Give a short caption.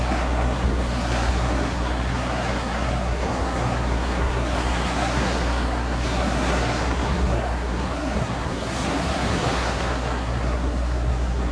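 Wind gusting over the microphone, with the wash of waves and a steady low rumble underneath.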